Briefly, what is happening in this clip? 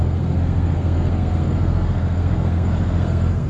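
Diesel engine of a Chao Phraya Express river boat running steadily at cruising speed: a loud, deep drone with water rushing along the hull from the wake.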